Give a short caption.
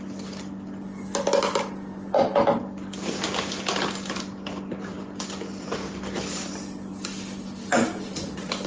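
Scattered knocks, clicks and clatters of small objects being handled and set down, irregular and spread throughout, over a steady low hum.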